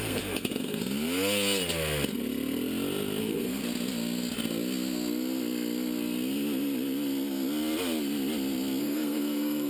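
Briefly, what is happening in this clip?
Sherco enduro motorcycle engine running hard on a trail ride, its pitch rising and falling constantly as the throttle opens and closes.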